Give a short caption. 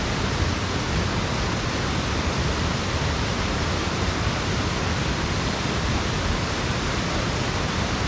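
Steady wind rush buffeting an action camera's microphone while riding a bicycle, heaviest in the low end.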